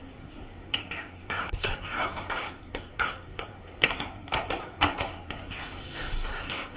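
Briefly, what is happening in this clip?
Steel ladle stirring and scraping fried mushroom pieces in thickening masala gravy in a kadai, with irregular clinks and scrapes against the pan.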